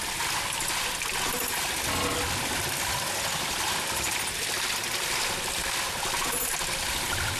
Sound effects > Other mechanisms, engines, machines
Listen to this! Fun water feature consisting of a water wheel and various elements.
Feauture, water, waterwheel, gurgle